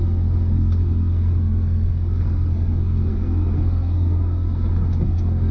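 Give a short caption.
Bell 206 JetRanger starting up, heard inside the cockpit. A steady low hum runs first.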